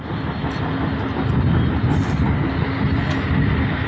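Mahindra 12-wheel tipper truck's diesel engine labouring under a full overload on a mine ramp, a steady low rumble.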